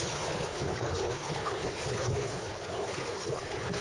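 Wind buffeting the microphone on open water, with the wash and splash of small waves.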